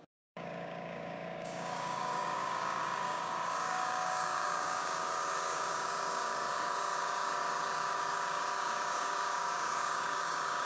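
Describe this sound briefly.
Gravity-feed airbrush hissing as it sprays paint, over the steady whine of its air compressor.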